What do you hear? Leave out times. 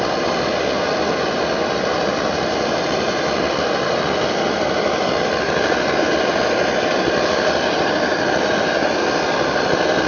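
MSR Dragonfly white-gas stove burner running at full pressure under a pot: a steady, really loud rushing hiss, the fuel bottle pumped up with about 50 pumps.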